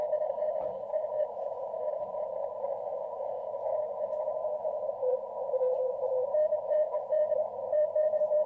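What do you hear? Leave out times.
Shortwave transceiver receiving Morse code (CW) on the 20-metre band through its narrow CW filter: on-off beeping over a hiss of band noise. After a few clicks.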